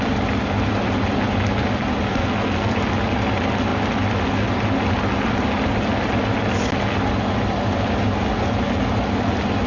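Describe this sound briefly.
Shredded cabbage in a mustard-cream sauce bubbling hard in a frying pan, a steady sizzling hiss with a low hum underneath.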